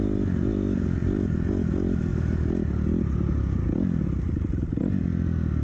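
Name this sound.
engine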